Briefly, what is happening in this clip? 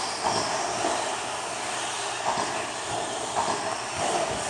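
Several electric RC stadium trucks racing on a dirt track: their motors whine, rising and falling in pitch as they speed up and slow down, with tyre noise on the dirt. Short knocks come now and then.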